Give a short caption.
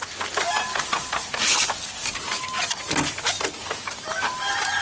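Scattered clicks and rubbing as a foam applicator pad is worked over car paint.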